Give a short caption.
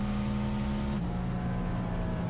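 Turbocharged small-block Ford V8 of a Fox-body Mustang drag car running, heard from inside the cabin.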